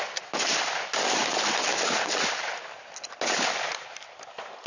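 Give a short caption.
Rifle shots from several shooters firing on a range line, about seven shots at uneven intervals, each trailing off in an echoing tail.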